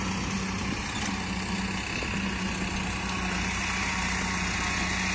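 Farmtrac 6055 tractor's diesel engine running at a steady pitch while it pulls and powers a PTO-driven soil-loading machine.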